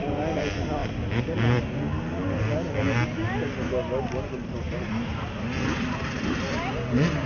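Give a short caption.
Off-road dirt bike engines revving up and down repeatedly as riders ride a ramp and hop over log obstacles, with voices in the background.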